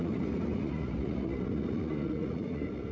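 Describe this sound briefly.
Korail electric commuter train rolling through a level crossing, with the crossing warning bell dinging over and over.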